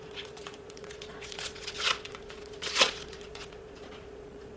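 Crinkling and rustling of Topps baseball cards and their pack wrapper being handled: a run of short crackles, the two loudest about one and a half and two and a half seconds in, over a steady faint hum.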